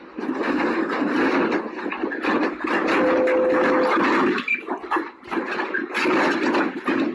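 Loud, rough rushing and rattling noise that swells and fades in uneven waves, typical of a room and its furniture shaking during an earthquake.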